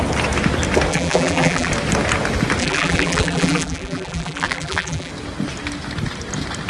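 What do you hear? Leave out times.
Crackling and rushing noise of a wildfire burning in wind, dotted with many small sharp crackles.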